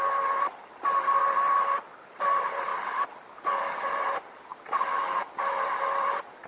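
Electric citrus juicer motor spinning its reamer cone in short bursts of about a second each, starting and stopping as lemon halves are pressed down on it and lifted off, with a steady whine while it runs.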